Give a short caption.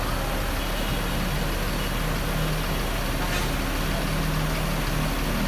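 Scania coach's diesel engine idling steadily with a low drone.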